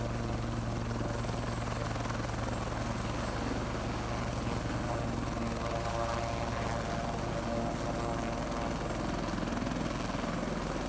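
Sikorsky S-76C+ helicopter running on the ground with its rotors turning as it taxis, its twin Turbomeca Arriel 2S1 turboshaft engines giving a steady high turbine whine over the rotor noise.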